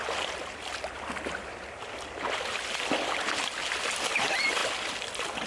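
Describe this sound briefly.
Water splashing and sloshing as people wade and thrash their arms through waist-deep river water.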